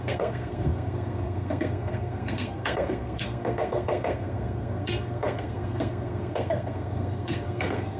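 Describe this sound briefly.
A measuring spoon clicking and tapping against a paper bag and an enamelled saucepan as powdered brown gravy mix is scooped and tipped in, one tablespoon at a time: irregular light clicks and taps, sometimes in quick clusters, over a steady low hum.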